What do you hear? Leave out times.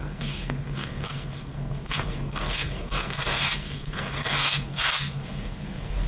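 Steel nib of a dip pen (a mapping pen) scratching across watercolour paper in short, irregular strokes as it draws ink lines.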